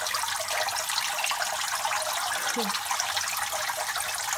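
Water from a turtle tank filter's spray bar pouring and splashing steadily into the tank water.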